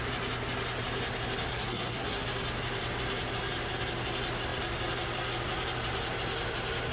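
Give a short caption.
Model train, a steam locomotive pulling streamlined passenger cars, running steadily along the track and across a bridge, with a steady low hum underneath.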